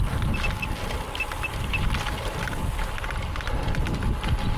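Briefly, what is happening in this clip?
Wind buffeting the microphone of a cyclist riding in strong wind, a fluctuating low rumble, with many small clicks and rattles from the bicycle on a dirt path.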